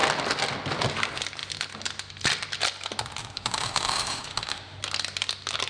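Foil candy wrapper crinkling and crackling as it is torn open by hand, a dense run of sharp crackles.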